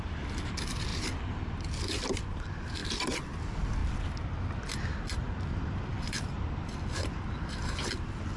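A sharp filleting knife cutting along a large tailor's backbone and rib bones: a scattered run of short, sharp scrapes and clicks as the blade works down the frame, over a steady low rumble.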